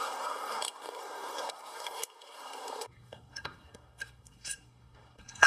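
Small metallic clicks and clinks from the chrome S&S air cleaner cover and its screws as they are unscrewed and the cover is lifted off, with a sharper clink near the end. A steady hissing whine runs under the first three seconds and then stops.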